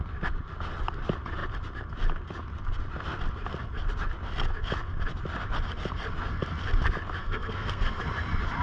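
Tractor-trailer's diesel engine running steadily, with scattered clicks and rattles over the rumble.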